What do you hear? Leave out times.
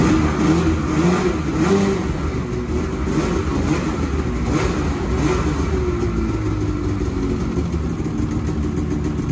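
2012 Polaris RMK 800 snowmobile's two-stroke twin engine running with repeated short revs, the pitch rising and falling as the sled is ridden off the trailer.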